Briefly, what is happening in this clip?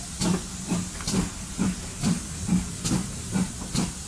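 Steam locomotive exhaust beats chuffing over a steady hiss as the train pulls away.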